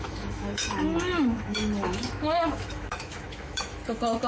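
Metal spoons and forks clinking and scraping against ceramic plates and bowls as several people eat, with a few sharp clinks spread through.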